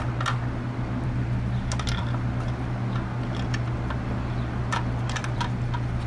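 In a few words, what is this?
dog puzzle toy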